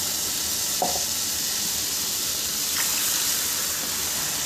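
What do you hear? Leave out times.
Hot wheat flour roasted in ghee and oil sizzling steadily as water is poured into the pan, the water spitting and bubbling on the hot fat: the stage where water goes into browned atta for halwa.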